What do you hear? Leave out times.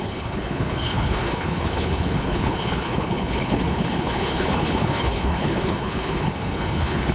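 Loaded tank cars of a freight unit train rolling past, a steady loud rumble of steel wheels on the rails.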